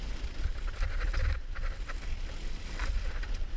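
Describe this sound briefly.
Mountain bike descending a rocky forest singletrack.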